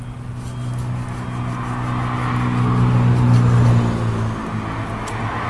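A motor vehicle's engine passing by: a steady low hum with a hiss of tyre noise that swells to a peak just past the middle and then fades. A few faint clicks sound over it.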